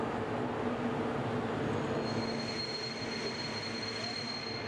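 DB Class 110 electric locomotive with a passenger train at the platform, a steady mechanical rumble and hum. A thin, high, steady squeal sets in a little over one and a half seconds in.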